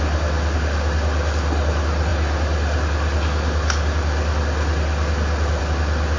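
A steady low machine hum under a broad even rumble, unchanging throughout, with one faint click about three and a half seconds in.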